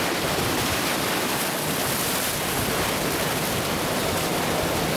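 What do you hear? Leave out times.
Small waves washing in over sand and around granite boulders in shallow water.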